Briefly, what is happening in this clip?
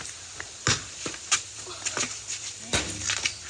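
Basketball bouncing on a paved driveway.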